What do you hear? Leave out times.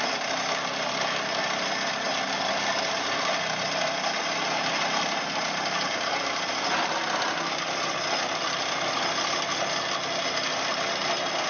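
Excavator-mounted hydraulic vibratory pile driver running continuously as it vibrates a vinyl sheet pile down into the soil through a mandrel. A steady, loud, unbroken din.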